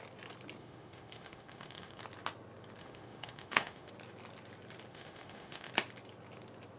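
Plastic packaging crinkling as it is handled, a scatter of small crackles with two sharper ones about three and a half and five and a half seconds in.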